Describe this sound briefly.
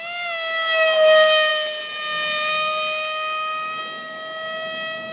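Electric motor and propeller of a cardboard RC F-22 model plane whining steadily in flight.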